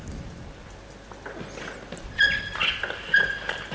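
Table tennis point being played: the ball ticking off the rackets and table, with sports shoes squeaking on the court floor from about halfway through.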